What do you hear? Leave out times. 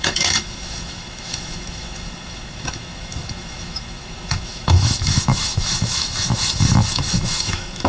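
Scattered clicks and knocks of a plastic stamp positioning tool and card stock being handled on a desk.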